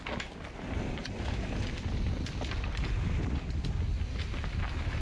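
Wind rumbling over the microphone of a helmet-mounted GoPro on a fast mountain-bike descent, growing louder about a second in. Scattered sharp clicks and knocks from the Specialized Enduro Expert's tyres and chain rattling over rocks.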